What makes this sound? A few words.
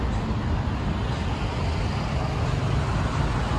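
traffic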